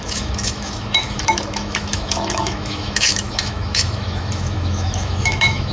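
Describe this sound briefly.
Metal spoons clinking and scraping against a ceramic bowl as seasonings are spooned in and stirred, in irregular taps.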